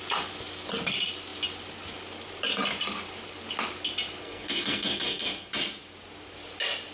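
Metal spoon scraping and clinking against the sides of a metal pot as bitter gourd masala is stirred, in irregular strokes that come fastest about four and a half seconds in. A steady sizzle of the oil runs underneath.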